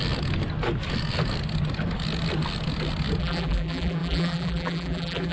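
Boat motor running steadily in gear at trolling speed: a continuous low hum under a wash of water and wind noise.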